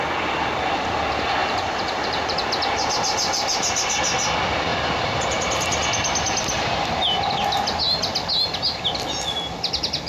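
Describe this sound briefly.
Steady rumble of a passing train, with birds calling over it.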